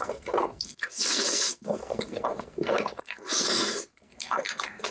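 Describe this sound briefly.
A person loudly slurping black bean noodles and chewing them wetly, in repeated irregular bouts, with two brief cuts to silence.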